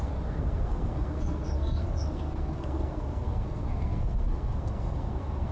ул. Трудовая, дом, г, Костянтинівка, Донецька область, Украина - Пение синиц во время снега
Синицы, шелест крыльев голубей и порывы ветра. Звуки людей, машин и шагов по снегу